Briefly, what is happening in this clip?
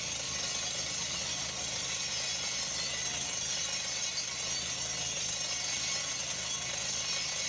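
Truck-mounted borehole drilling rig running steadily while air-drilling: the rig's engine and compressor running under load, with the drill working in the hole and compressed air blowing dust and mist out of the borehole as a steady high hiss.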